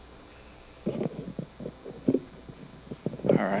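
Handling noise from a handheld microphone as it is picked up off a table and gripped: a run of irregular low thumps and rumbles starting about a second in, with one sharper knock midway. A man's voice starts just at the end.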